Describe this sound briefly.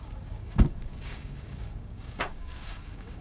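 Three dull knocks.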